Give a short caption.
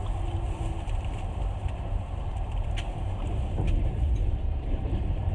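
Passenger train carriage running along the track, a steady low rumble of wheels and rails heard from inside the car.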